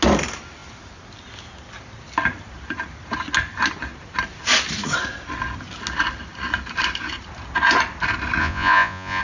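Shift cover of a 1953 Dodge three-speed manual transmission being worked loose from the cast iron case: a sharp knock about half a second in, then a run of small metal clinks, knocks and scrapes, a few of them briefly ringing.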